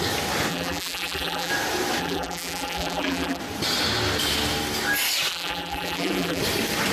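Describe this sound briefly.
Automatic tray sealing line running.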